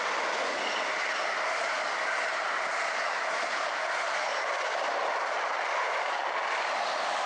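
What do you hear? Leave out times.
NJ Transit bi-level passenger train passing close by, its wheels rumbling and clattering over the rail joints.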